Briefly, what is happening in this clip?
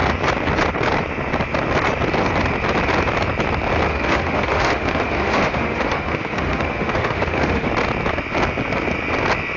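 Wind rushing over the microphone with the steady drone of a Derbi Terra Adventure 125's single-cylinder engine underneath, the motorcycle cruising at a constant road speed.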